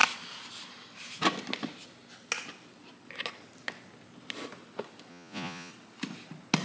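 Irregular light clicks, taps and knocks, with a brief rustle near the start, from the parts of an IKEA BLÅSVERK table lamp being handled and fitted together.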